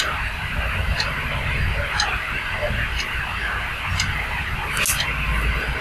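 Steel spoon stirring and scraping fried peanuts and chickpeas around a steel pot, with one sharp metal clink about four and a half seconds in. A clock ticks steadily about once a second behind it.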